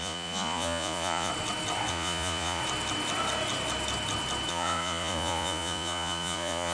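Toroid coil winding machine running: its shuttle ring spins, pulling enamelled wire off the spool to load it, and gives a steady high whine with a regular ticking over a low motor hum. The run stops near the end.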